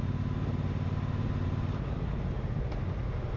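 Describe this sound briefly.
A vehicle engine running with a steady low drone.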